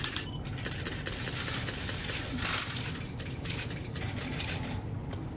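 Camera shutter firing in rapid continuous bursts, about ten clicks a second, over a low steady rumble, with a single thump near the end.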